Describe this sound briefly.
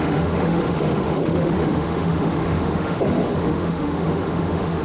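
JR 719-series electric train running along jointed track, heard from inside the train.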